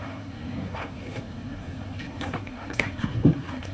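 Noodle soup being eaten: chewing and sipping from a bowl, with a few sharp clicks of a spoon and a bowl in the second half.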